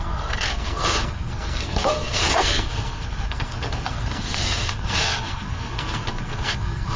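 A handful of brief rubbing and scraping noises, the loudest about a third of the way in.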